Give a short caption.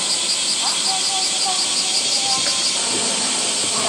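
Steady high-pitched hiss of a summer cicada chorus.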